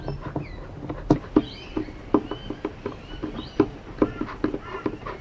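Irregular light taps and knocks on a wooden tabletop, a few sharper ones near the start. Faint high bird chirps run underneath.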